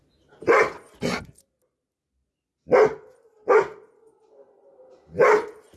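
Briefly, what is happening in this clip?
Doberman pinscher barking: about nine loud, short barks, mostly in pairs and ending with three in quick succession.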